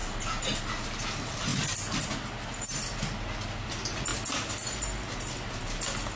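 Water poured from a plastic bottle into a plastic cup, with short crinkles and clicks from the bottle; the cap is screwed back on near the end.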